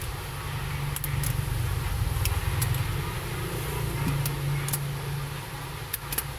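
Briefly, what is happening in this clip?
Rubber bands that clamped a freshly glued phone screen being pulled off one by one, a scatter of sharp snaps and clicks against the phone, over a steady low hum.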